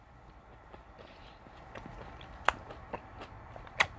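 A person chewing an orange slice close to a clip-on microphone: faint mouth sounds that turn into a few sharp wet clicks in the second half.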